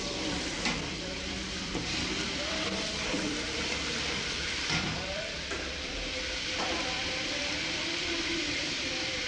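Sliced onions frying in hot oil in a large aluminium pot, a steady sizzle, broken by a few sharp knocks, the loudest pair near the end as the tray is tipped over the pot.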